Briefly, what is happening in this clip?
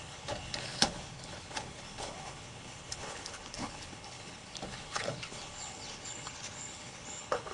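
Sparse light clicks and knocks of camping gear being handled.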